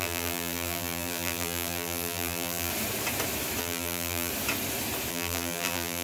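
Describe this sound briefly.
Onions, tomatoes and spices frying in a pan and being stirred with a spatula: a steady sizzle and hiss, with now and then a sharp knock of the spatula against the pan.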